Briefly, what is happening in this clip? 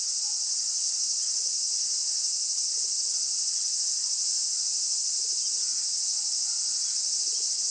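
A steady, high-pitched chorus of insects, with faint bird calls now and then.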